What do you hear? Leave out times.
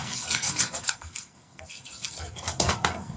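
Wooden spoon stirring cornbread batter in a mixing bowl: quick repeated scraping and knocking against the bowl.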